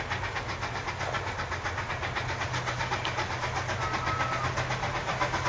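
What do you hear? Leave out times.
Durango & Silverton K-36 #481, a narrow-gauge 2-8-2 steam locomotive, approaching and passing close by, growing steadily louder. Steam hisses and the wheels and rods clatter on the rails.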